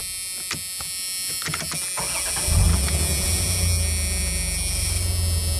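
1995 Dodge Dakota's V6 engine shut off with the key, a few sharp clicks from the key and ignition switch, then the engine restarting just over two seconds in and idling steadily. The new ignition switch both shuts the engine off and restarts it.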